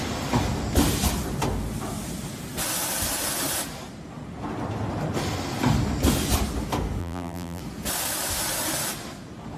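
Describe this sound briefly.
LS-A6 fully automatic blow moulding machine running through its cycle over a steady mechanical hum. Each cycle has a clatter of pneumatic clicks and knocks.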